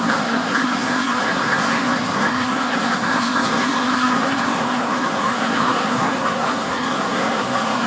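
Aquarium water trickling steadily over a low steady hum.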